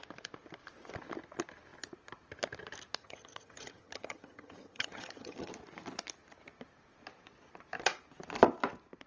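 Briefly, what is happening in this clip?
Toy packaging being handled.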